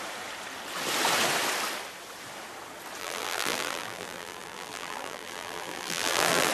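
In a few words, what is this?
waves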